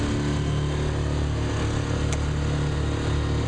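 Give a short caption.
Small motorboat's engine running steadily, heard from on board as a constant low drone under a rush of wind and water noise.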